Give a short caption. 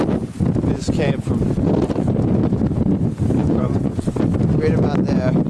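Strong wind blowing across the camcorder's microphone, a loud, dense rushing.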